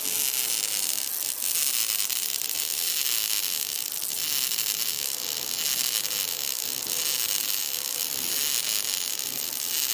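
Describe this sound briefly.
Wire-fed welding arc of an automatic orbital pipe-welding carriage running a girth weld on a large-diameter steel pipe: a steady hiss with spatter, over a faint steady hum.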